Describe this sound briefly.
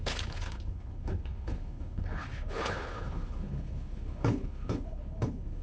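Handling noises at a kitchen cupboard: a dozen or so quiet clicks and knocks.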